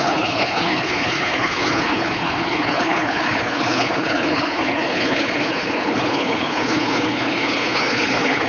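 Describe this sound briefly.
A rear-engined twin jet on landing approach, its engine whine slowly falling in pitch.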